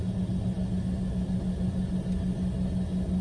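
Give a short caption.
Jet engines of an Embraer ERJ145, Rolls-Royce AE3007 turbofans, heard from inside the cabin while taxiing onto the runway. They give a steady, loud, low drone with a constant hum.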